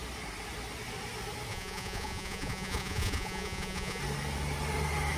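Multiple-unit passenger train passing close by: a steady engine drone over rumbling wheel and rail noise, growing louder as the cars go by.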